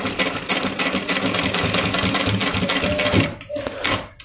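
Industrial sewing machine stitching fast and evenly as it runs an edge stitch along the fabric, stopping about three and a half seconds in, followed by a couple of brief short runs of stitches.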